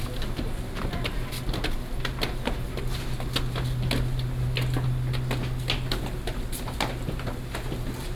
Miaoli Station, 苗栗縣苗栗市 - To export direction
Walk at the station, Footsteps, from the station platform to export direction
Miaoli City, Miaoli County, Taiwan